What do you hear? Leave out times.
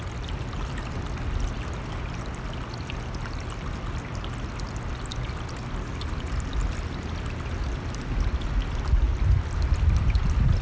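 A mountain stream running steadily.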